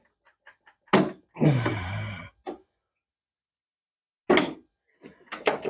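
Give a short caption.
Steel sockets and hand tools knocking and clinking as they are handled at a plastic socket case, with footsteps on a concrete floor: a series of separate knocks and clatters, some with a short metallic ring.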